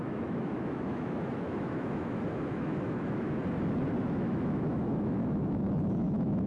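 Steady wind rushing over the microphone of a skydiver descending under an open parachute canopy.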